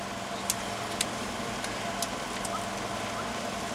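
Steady low machine hum under outdoor background noise, with a few faint clicks.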